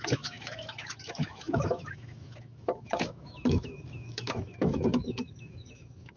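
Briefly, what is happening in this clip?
Water splashing and dripping with irregular knocks and rattles as a fish trap is hauled up and handled over the side of a small boat.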